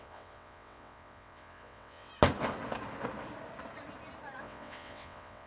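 Aerial firework shell bursting once, about two seconds in: a single sharp boom followed by an echo that fades over about two seconds.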